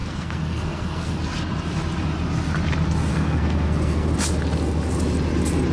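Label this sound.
engine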